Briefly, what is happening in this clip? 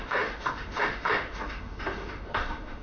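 Knife chopping on a wooden cutting board.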